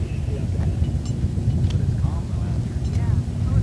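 Low, steady background rumble with faint, indistinct voices in the background.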